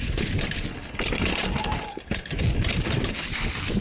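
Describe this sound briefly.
Mountain bike riding down a snowy dirt trail: tyres rolling over the rough ground and the bike rattling over bumps with many sharp clicks, with uneven wind rumble on the camera microphone.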